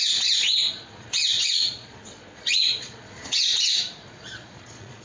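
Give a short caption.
Caged parrots squawking.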